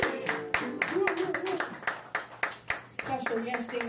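Applause from a small audience: scattered, irregular hand claps, several a second.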